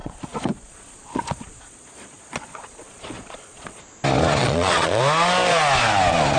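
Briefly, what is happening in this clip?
A few light knocks.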